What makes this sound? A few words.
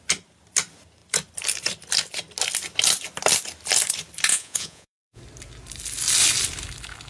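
slime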